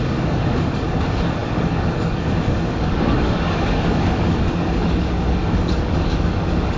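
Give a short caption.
Freight train of container wagons rolling through the station, a steady, continuous noise of wheels on rail.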